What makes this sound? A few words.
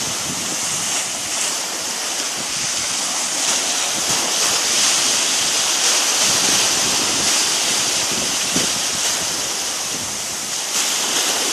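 surf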